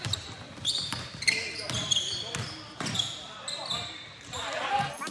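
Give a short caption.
Live basketball game in a large, echoing gym: a ball bouncing on a hardwood court, short high sneaker squeaks and players' indistinct shouts.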